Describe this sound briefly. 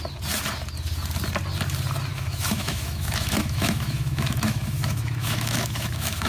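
Hands scraping and patting loose soil and handling a plastic sheet, rustling with scattered clicks and knocks over a low steady hum.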